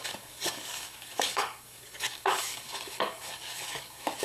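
Cardstock milk box being folded by hand, its flaps pushed and tucked into place: soft papery rustling with about five sharp snaps and taps of the card, the loudest about two and a half seconds in.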